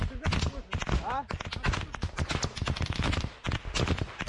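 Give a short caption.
Small-arms gunfire in a firefight.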